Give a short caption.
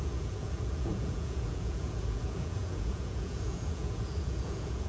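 Steady low rumble of the Saphir Odoriko E261-series electric express train running, heard from inside the passenger cabin, with a few light clicks.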